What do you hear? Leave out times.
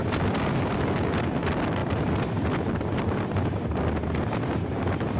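Loud wind buffeting the microphone over the road noise of a moving vehicle.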